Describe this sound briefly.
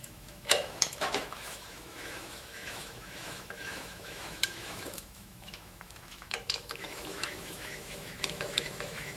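Hand-cranked speed wrench running the water pump bolts into a Chevy 350 small-block, a string of irregular light clicks and ticks.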